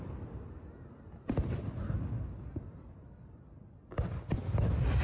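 Aerial fireworks shells bursting overhead: a single bang about one and a half seconds in that echoes away, then a quick cluster of several bangs from about four seconds in.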